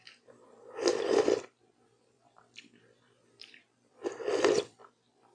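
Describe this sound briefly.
Close-up mouth sounds of broth being slurped from a stainless steel bowl held to the lips.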